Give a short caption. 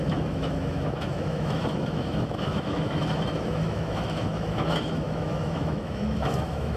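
Bobcat S630 skid-steer loader's diesel engine running steadily as the machine drives and turns on gravel.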